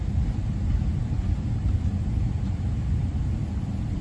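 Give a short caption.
Steady low rumble inside the cabin of a Boeing 777-300ER rolling along the taxiway with its engines running.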